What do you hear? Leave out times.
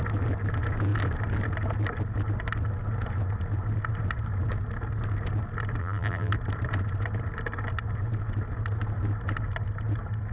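Mountain bike rattling over rough trail at riding speed: a steady low wind rumble on the microphone with many small knocks and clatters from the bike throughout.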